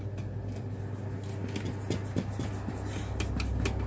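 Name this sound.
hand tool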